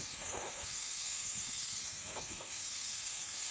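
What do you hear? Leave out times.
High-pressure washer lance spraying a water jet against the tank of a fuel tanker trailer: a steady, unbroken hiss.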